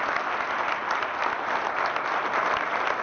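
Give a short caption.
A large audience clapping, a dense steady applause.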